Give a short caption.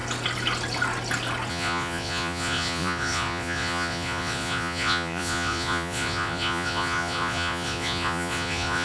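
Water trickling and splashing steadily into an aquarium, a continuous patter of small drips and splashes, with a steady low hum underneath.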